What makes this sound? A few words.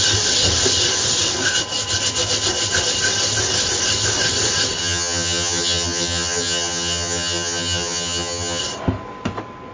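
pan scrubbing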